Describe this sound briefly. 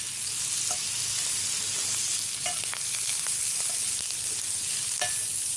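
Wild mushrooms sizzling as they fry in a skillet.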